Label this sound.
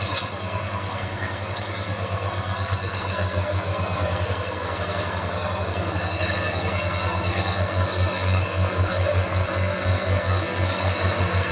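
tractor engine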